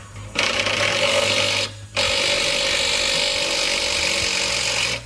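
Cordless impact wrench hammering a nut down onto the rear shock absorber's lower mounting bolt. A short blip, then two runs: one of about a second, and after a brief pause one of about three seconds, which stops abruptly.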